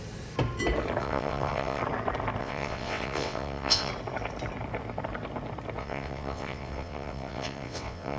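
Pot of cubed potatoes at a rolling boil, the water bubbling and crackling, with a metal spoon clinking in the pot about three and a half seconds in.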